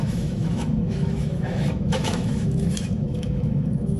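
Cardboard whisky box and glass bottle being handled: soft rustles and a few small taps and clicks, over a low steady hum.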